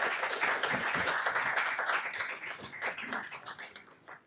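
Audience applauding, thinning to a few last claps and stopping about a second before the end.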